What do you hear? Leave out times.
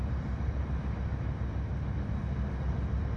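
Heavy military vehicle engine running with a deep, steady rumble.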